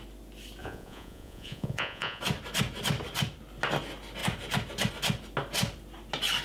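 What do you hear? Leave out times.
Kitchen knife chopping peeled sweet potato into small cubes on a wooden cutting board.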